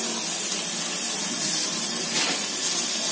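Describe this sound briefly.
Onion-tomato masala frying in oil in a steel pot, a steady sizzling hiss; the paste has cooked down until the water is gone and the oil separates.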